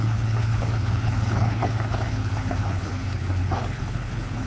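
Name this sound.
diesel engine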